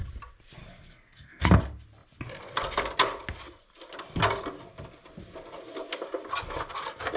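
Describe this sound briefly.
Gloved hands handling the wiring and plastic connectors inside an Ariston Velis Evo electric water heater's open housing: rubbing with scattered clicks and knocks.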